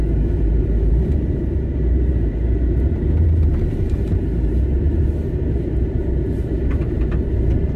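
Cabin noise inside a Nissan Y62 Patrol crawling over a rough dirt track: a steady low rumble from its V8 engine and the tyres on the ruts. A few sharp knocks or rattles come near the end.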